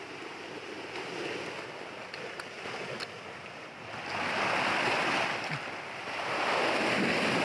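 Sea surf breaking against a rocky shoreline, a steady wash that swells into two louder surges, one about halfway through and one near the end.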